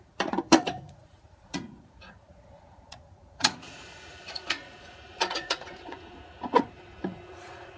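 Sharp metal clicks and clunks of a Dayton mechanical time switch box as its cover and on lever are worked, then a pool filter pump motor starting and running with a steady hum from about three and a half seconds in.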